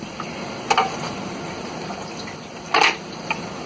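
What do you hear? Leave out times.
Garrard 42M record changer cycling.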